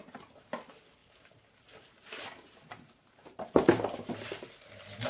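Bubble wrap crinkling and a cardboard box being handled as a wrapped mug is unpacked. The rustling comes in bursts, loudest from about four seconds in.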